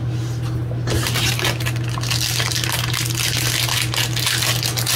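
Foil Magic: The Gathering cards being handled and laid out on a playmat: faint, irregular rustling and crinkling of card stock, starting about a second in.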